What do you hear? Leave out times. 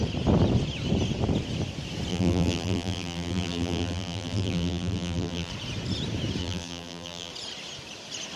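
A large flock of dark terns calling all at once, a dense chatter of many short, falling squawks.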